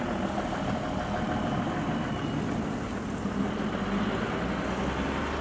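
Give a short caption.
Lifted Mitsubishi Pajero off-roader's engine running under load as it crawls through deep mud, revving up and down in several swells.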